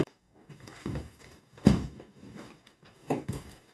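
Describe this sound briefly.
Clothes and handbags being handled and cleared out of a wardrobe: fabric rustling with irregular knocks and thumps.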